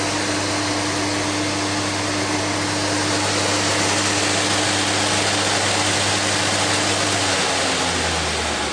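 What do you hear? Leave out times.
Daewoo Lynx 200A CNC lathe spindle and hydraulic three-jaw chuck spinning up, running at speed and spinning down.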